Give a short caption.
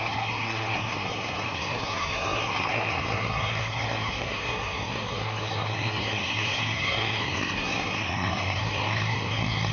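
A tractor's diesel engine running steadily under heavy load while pulling three disc harrows hitched in series through loose soil.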